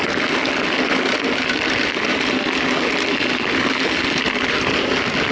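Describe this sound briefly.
Mountain bike tyres rolling over a gravel and dirt road: a steady crackling crunch that runs on without a break.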